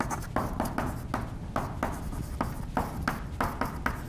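Chalk writing on a blackboard: a quick, irregular run of sharp taps and short strokes, about four a second.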